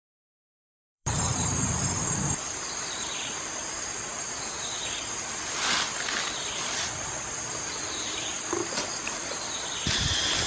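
After about a second of silence, a steady high-pitched insect trill runs through the grassy field until near the end. Short scraping sounds of a hand digging in dry soil come through now and then.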